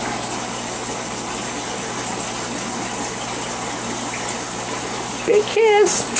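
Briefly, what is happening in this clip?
Aquarium filter running: a steady rush of circulating water with a faint, even hum underneath.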